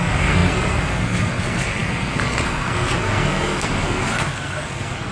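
Low rumble of a passing motor vehicle, slowly fading away, with a few faint clicks as a wrench is handled at the wheel's rim lock.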